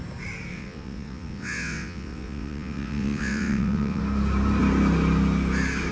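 A bird calling over and over, short harsh calls about once a second. A low steady hum grows louder about halfway through.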